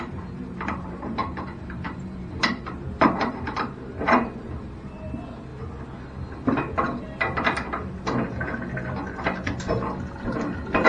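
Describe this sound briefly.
Irregular clicks, taps and knocks from hands and tools working on a shower valve's metal pipe fittings inside an opened wall.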